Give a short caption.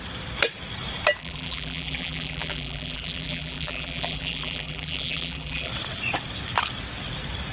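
Hard knocks against a husked coconut's shell as it is struck to crack it open.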